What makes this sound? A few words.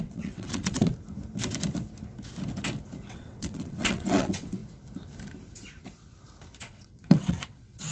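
drill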